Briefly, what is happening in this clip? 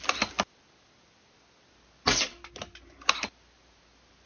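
A low-powered pellet air rifle firing at small toy targets.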